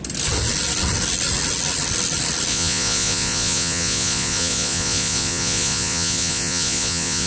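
Bicycle rear hub freewheel ticking fast and steady as a wheel spins and coasts, starting about half a second in, with a couple of low thumps near the start.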